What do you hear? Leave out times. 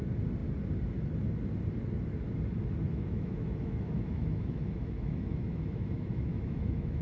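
Steady low cabin rumble of a Boeing 737-800's CFM56-7B turbofan engines and the airflow over the airframe, heard from a window seat on approach with the flaps extended, with a faint high whine above it.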